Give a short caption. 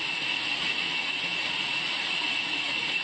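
Large sawmill band saw running as its blade rips lengthwise through a log: a steady, unchanging high whine over a hiss.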